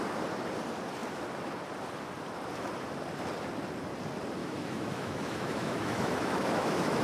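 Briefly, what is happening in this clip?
Ocean waves.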